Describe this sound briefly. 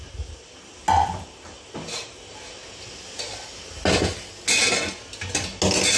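Pots and utensils clattering and knocking against each other on a kitchen counter.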